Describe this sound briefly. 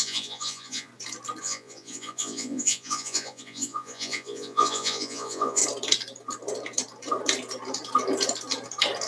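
Soundtrack of a video artwork: fairly faint, rapid, irregular clicking and ticking with a dripping, watery character.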